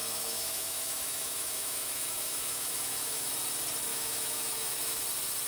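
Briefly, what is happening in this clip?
Quadcopter drone's motors and propellers whining steadily, a constant hiss with a few faint tones that drift slightly in pitch.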